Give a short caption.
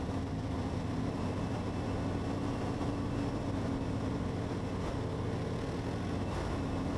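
Motorcycle engine running steadily at cruising speed, its pitch and level holding even, under a constant rush of noise.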